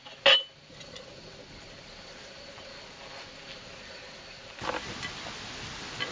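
Steel cauldron lid clinking twice against the pot in the first second, each clink ringing briefly. Then a steady high insect drone, with a few faint clicks near the end.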